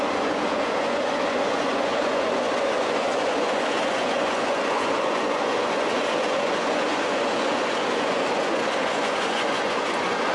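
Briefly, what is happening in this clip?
Cars of a mixed freight train rolling past: a steady, loud, unbroken noise of steel wheels running on the rails.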